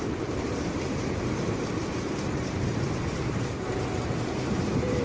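Heavy rain pouring steadily: an even rushing hiss with a strong low rumble underneath.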